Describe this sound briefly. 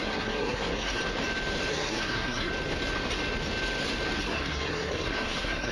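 Empty crude-oil tank cars rolling past, wheels clicking over the rail joints in a steady rumble.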